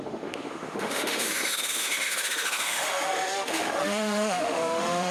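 Volkswagen Polo GTI R5 rally car at speed: a loud rush of engine and tyre noise as it comes past, then its engine note climbing as it accelerates away, with a short drop at a gear change about four seconds in.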